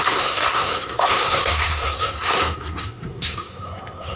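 Honeycomb kraft-paper packing wrap rustling and crinkling as it is handled, dying away after about two and a half seconds, with a single light tap about three and a half seconds in.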